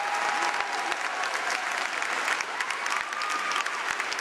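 Large crowd applauding: dense, steady clapping from many hands.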